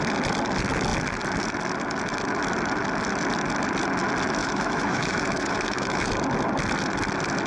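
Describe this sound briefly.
Steady rushing wind and road noise on a camera mounted low on a moving bike, with scattered small knocks from bumps in the road surface.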